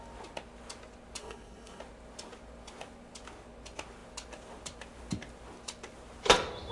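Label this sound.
doorbell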